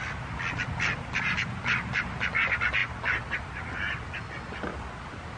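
Poultry calling: a rapid run of about a dozen short calls that stops about four seconds in.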